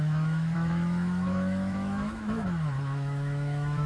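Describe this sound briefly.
A modified car's engine accelerating hard through the gears, heard from inside the cabin.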